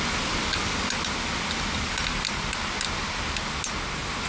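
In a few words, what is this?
nuts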